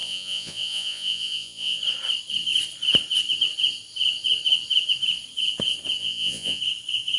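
Crickets chirping in a steady, fast-pulsing trill, with a few faint clicks scattered through.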